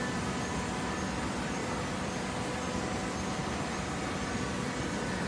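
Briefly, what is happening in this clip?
Automatic horizontal hydraulic baler running: a steady machine drone with a faint whine held on one pitch.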